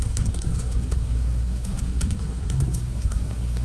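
Typing on a computer keyboard: faint, irregular keystrokes while a form is filled in.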